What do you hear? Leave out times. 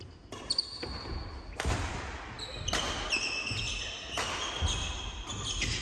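Badminton doubles rally.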